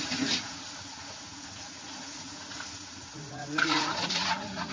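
Puris for pani puri deep-frying in a wok of hot oil: a steady sizzle, swelling louder at the start and again about four seconds in as the puris are stirred and turned with a slotted ladle.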